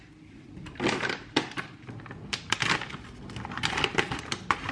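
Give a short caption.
A plastic bag of frozen mixed berries being handled and pulled open, crinkling in two long stretches.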